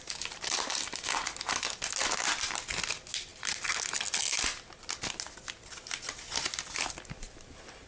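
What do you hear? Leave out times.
Foil wrapper of a 2006 Fleer Ultra football card pack being torn open and crinkled by hand.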